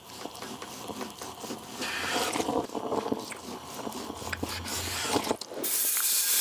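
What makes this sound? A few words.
sizzling meat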